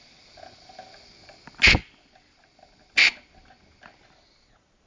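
Compressed air at the compressor tank's fitting manifold: a faint hissing air leak with a thin whistle, which stops just under two seconds in with a short sharp blast of air, followed by a second short blast about a second later.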